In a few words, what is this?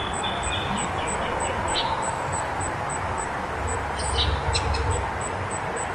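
bird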